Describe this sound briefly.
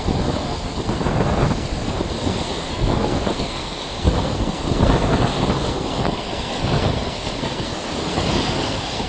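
A ship's bulbous bow pushes through open water, and the bow wave rushes and splashes against the hull, swelling and easing. Wind buffets the microphone throughout.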